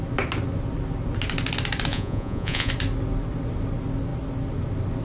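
Makeup bottles and caps being handled: a single click, then two short runs of rapid clicking, each under a second long.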